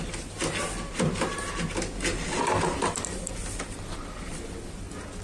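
Small clicks and rustles of wires and a screwdriver being handled at a circuit board's terminal block, with a brief cluster of sharper clicks a little over halfway through.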